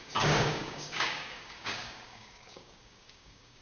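A loud door bang about half a second in, followed by two lighter sharp thuds spaced about two-thirds of a second apart.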